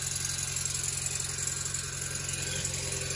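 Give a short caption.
2015 Hyundai Elantra's four-cylinder engine idling steadily with a freshly replaced catalytic converter, making a weird noise.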